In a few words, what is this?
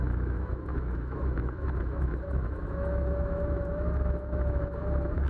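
ATV engine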